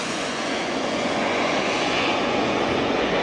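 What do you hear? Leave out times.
Boeing 737-800 jetliner's CFM56 turbofan engines, loud, as it passes low overhead on approach.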